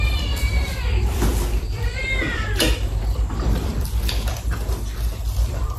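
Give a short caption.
A cat meowing a few times.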